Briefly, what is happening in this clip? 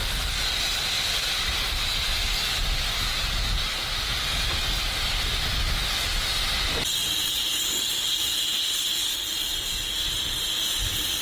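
Narrow-gauge K-28 steam locomotive No. 473 rolling, a steady steam hiss over the low rumble of its running gear.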